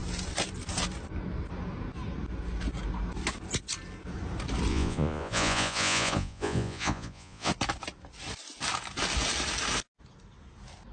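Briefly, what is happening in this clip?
Handling sounds of eating in a car: clicks, scrapes and crinkles of takeaway boxes and foil over a steady low rumble, with a drink poured from a can into a glass jar.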